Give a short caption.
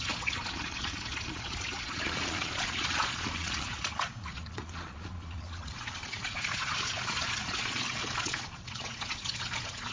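A husky lapping and dripping water in a plastic kiddie pool, with scattered small splashes and drips.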